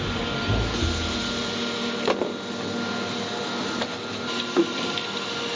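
Injection moulding machine and its take-out robot running with a steady hum, low thudding in the first second or so, then a few sharp clicks and knocks as the gripper handles the moulded plastic hair dryer housings.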